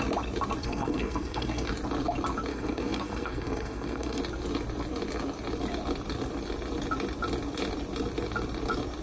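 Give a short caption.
Thin stream of water running steadily from a kitchen faucet into a stainless steel sink, with faint scattered ticks and splashes from a cat lapping at the stream.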